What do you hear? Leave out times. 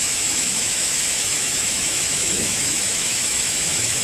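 Mountain creek water rushing steadily.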